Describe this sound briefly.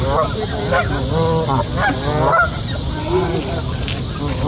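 A flock of Canada geese honking, many short calls overlapping one another.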